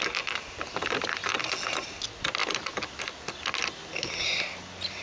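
Lego plastic pieces being handled and shifted on a baseplate: an irregular run of small plastic clicks and clatters.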